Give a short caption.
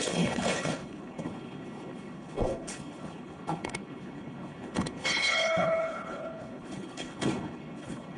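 Cardboard box being handled and its flaps pulled open, with scraping, rustling and scattered knocks.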